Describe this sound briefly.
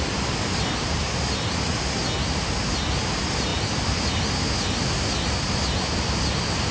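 Waterfall rushing steadily.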